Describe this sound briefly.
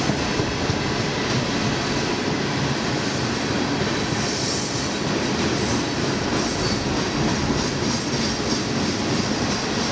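Freight train cars rolling steadily past, a long string of tank cars, with the low rumble of wheels on rail.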